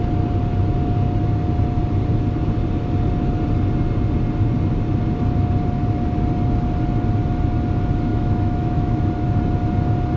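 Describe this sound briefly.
Jet airliner cabin noise: a steady, loud rumble of engine and airflow with a steady whine over it.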